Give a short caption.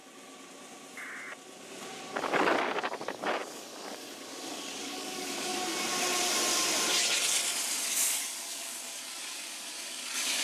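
Union Pacific loaded coal train passing close by.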